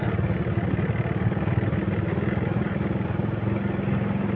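Small single-cylinder Honda motorcycle engine running at a low, steady throttle while the bike rolls slowly along a dirt road, a fast, even putter.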